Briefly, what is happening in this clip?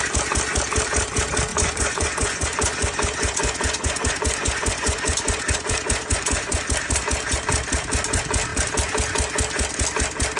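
Ruston Hornsby single-cylinder stationary engine running steadily with a fast, even beat.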